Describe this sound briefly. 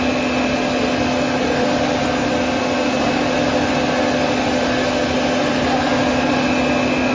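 WT55/75-1250mm automatic stretch film machine running: a steady machine hum with one strong low tone and a fainter high whine over an even whirr.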